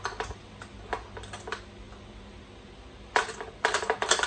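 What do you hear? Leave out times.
Small metal hand tools clicking and clinking against the metal parts of an RC truck chassis while screws are worked loose: a few scattered sharp taps.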